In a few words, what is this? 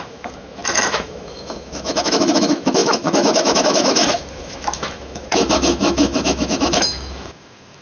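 hand saw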